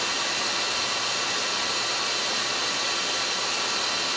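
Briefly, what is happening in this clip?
Citizen Cincom M32 VIII Swiss-type CNC lathe machining: a steady whirring hiss with a thin high whine.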